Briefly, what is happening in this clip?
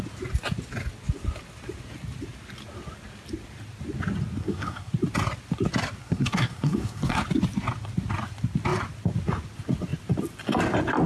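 Hoofbeats of horses cantering on dirt arena footing.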